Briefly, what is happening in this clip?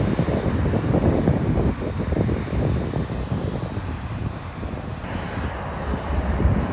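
Boeing 787-10's twin turbofan engines running at taxi power as the airliner rolls past, a steady jet noise with a faint high whine, buffeted by gusts of wind on the microphone.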